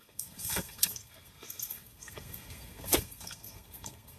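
Cabin noise inside a third-generation Toyota 4Runner: a steady low rumble of the truck and its tyres, with several knocks and rattles. The sharpest knock comes about three seconds in.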